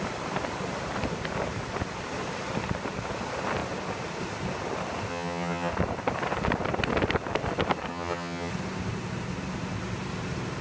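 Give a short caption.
Wind buffeting the microphone over a small boat's engine running steadily and water rushing past the hull. It stays at an even level throughout.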